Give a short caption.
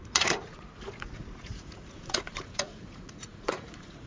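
Metal slotted spoon clinking and scraping against a steel cooking pot as pieces of meat are stirred in it. Irregular sharp knocks and rattles.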